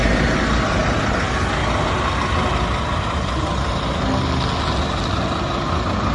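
Scania city bus engine running steadily as the bus drives off and turns away, a low, even engine sound.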